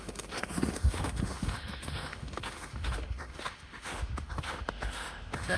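Footsteps on snow: an irregular series of short, soft crunching steps.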